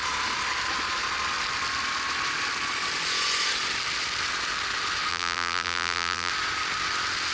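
Kart engine running hard on track, heard onboard, its note climbing slowly and easing slightly near the end, over a steady rush of noise.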